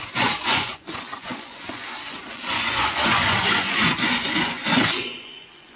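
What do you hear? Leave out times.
Cardboard mailer being torn open along its tear strip.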